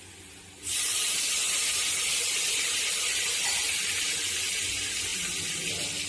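Mustard and cumin seeds sizzling in hot coconut oil in a clay pot as they temper. A steady, loud hiss starts abruptly about half a second in.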